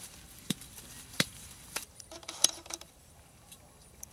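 A small wood fire crackling under a coconut, with four sharp pops over about two seconds, then quieter.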